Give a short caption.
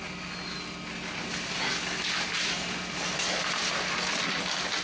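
Scattered hand claps and knocks from a room of young children, coming in irregular clusters.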